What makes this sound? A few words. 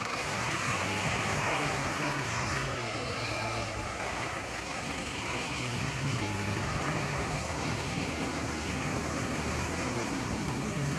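fire engine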